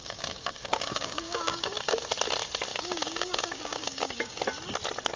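Garlic cloves, dal and leaves sizzling and crackling steadily in hot oil in an aluminium pot as a wooden spatula stirs them.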